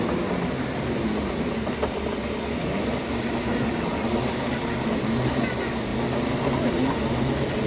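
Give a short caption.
Segway x2 off-road transporter's electric drive whining as it is ridden, the pitch rising and falling with the changes in speed, over a steady rough rumble.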